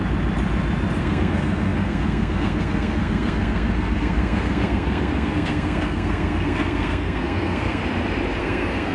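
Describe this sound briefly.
A diesel freight locomotive passes with a long train of loaded timber wagons, its engine running under a thin whine that slowly rises in pitch.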